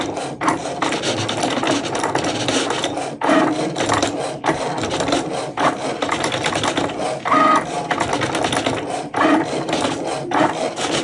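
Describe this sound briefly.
Cricut Maker 3 cutting machine cutting white Smart Vinyl without a mat: its motors whir steadily as the blade carriage shuttles along the rail and the vinyl feeds back and forth. Frequent short, louder whirs mark the quick moves.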